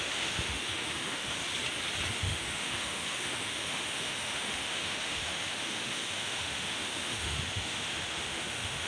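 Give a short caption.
Steady, even hiss of running water in a small spring-fed stream.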